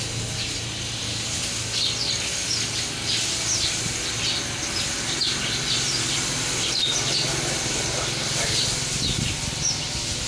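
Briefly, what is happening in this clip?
Small birds chirping in the background, many short high chirps scattered throughout, over a steady low hum.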